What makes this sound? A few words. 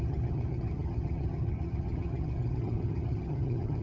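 car engine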